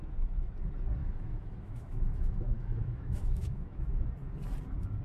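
Low, steady rumble of a car's engine and tyres heard from inside the moving vehicle, with a few faint clicks midway.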